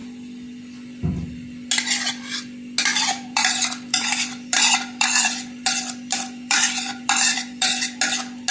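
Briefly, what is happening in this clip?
Kitchen handling at a metal tray of sliced potatoes.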